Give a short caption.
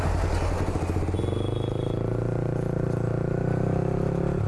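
Motorcycle engine running while riding.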